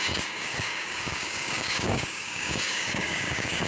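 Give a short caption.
Oxy-fuel cutting torch hissing steadily as its flame cuts through a steel excavator track chain at a link joint, with scattered sharp clicks and pops.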